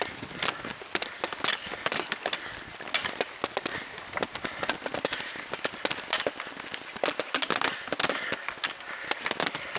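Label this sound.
camera rattle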